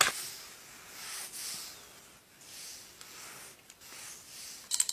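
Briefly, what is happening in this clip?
Close-miked ASMR sounds of oiled hands on the face: soft rubbing and scattered sharp clicks.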